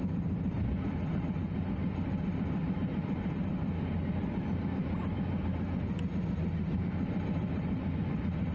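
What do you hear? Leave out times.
Steady, unbroken drone of road and engine noise from a vehicle being driven along a highway.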